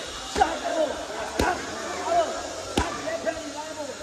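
Boxing gloves punching leather focus mitts during pad work: three sharp smacks, the last two about a second and a half apart.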